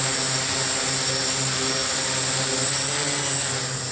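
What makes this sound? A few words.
drone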